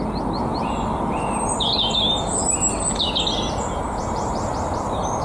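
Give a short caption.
Small birds singing and chirping in short spells of quick trills over a steady low outdoor background noise.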